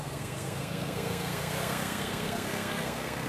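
A motor scooter's small engine running close by as it rides up the lane, a steady low hum that swells in the middle and eases off near the end, with voices in the street.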